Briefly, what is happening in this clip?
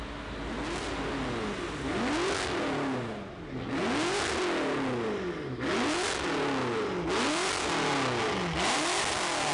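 BMW M5 F10's twin-turbo V8 through an Akrapovic exhaust.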